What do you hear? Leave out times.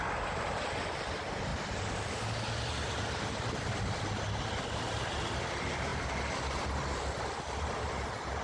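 Steady outdoor rush of wind and traffic, with low, uneven rumbles of wind buffeting the microphone.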